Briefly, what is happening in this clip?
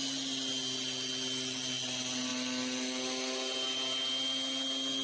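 Corded electric polisher running steadily at medium speed with a 1000-grit sanding disc pressed against an oxidized plastic headlight lens. A continuous motor hum with a high whine, its pitch wavering slightly.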